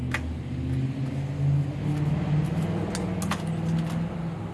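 A low, steady motor hum that shifts slightly in pitch, with a few sharp clicks and clinks as a disposable foil pan and a utensil are handled.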